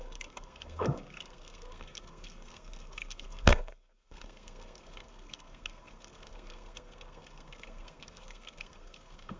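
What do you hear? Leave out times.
Underwater ambience picked up by a camera below the surface: a steady, dense crackle of tiny clicks.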